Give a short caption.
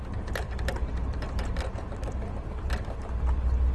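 Prairie dog drinking from the metal sipper nozzle of a cage water bottle: irregular clicking in short clusters as it licks and works the nozzle.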